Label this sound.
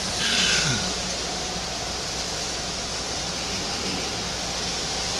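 voice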